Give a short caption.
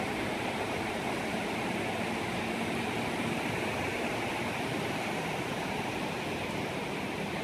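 Ocean surf breaking and washing up a sandy beach, heard as a steady rush of water.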